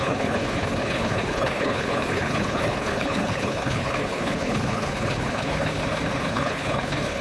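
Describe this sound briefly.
Hino 500 concrete mixer truck's diesel engine running steadily at a building site pour.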